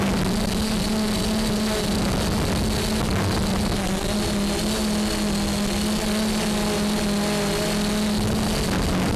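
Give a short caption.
Aosenma CG035 quadcopter's motors and propellers humming loudly and steadily, the pitch shifting slightly as the throttle works, picked up by a camera strapped to its own frame. Wind buffets the microphone.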